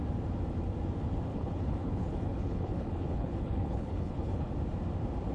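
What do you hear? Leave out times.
Car interior noise.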